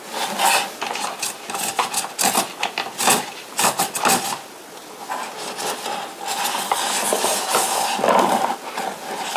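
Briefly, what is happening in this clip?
Hard plastic toy truck being handled and turned over on a tabletop: irregular clicks, knocks and light rattles of plastic, with stretches of rubbing and scraping in between.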